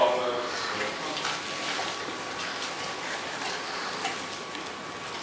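A short human voice near the start, then faint scattered clicks and taps as a dog works a rubber Kong toy around on a tile floor.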